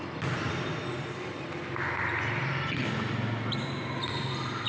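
Basketball bouncing on a court, a few sharp hits, with several short high squeaks of sneakers in the second half over a steady low hum.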